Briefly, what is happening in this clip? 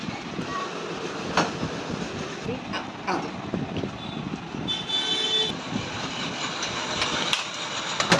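Street traffic noise, a steady rumble of passing vehicles with scattered knocks and clicks.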